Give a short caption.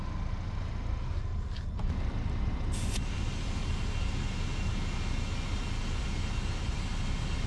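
Steady low rumble of a motor vehicle driving, with a faint steady whine.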